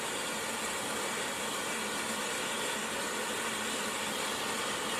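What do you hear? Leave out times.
Maunsell S15 class 4-6-0 steam locomotive standing with steam hissing steadily.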